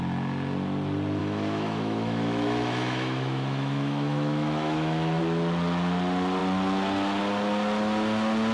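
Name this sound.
car engine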